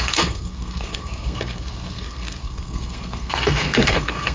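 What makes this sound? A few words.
handling noise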